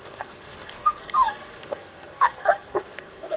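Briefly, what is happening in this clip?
Young Sarplaninac puppies, about 25 days old, giving a string of short whimpers and yelps as they jostle one another.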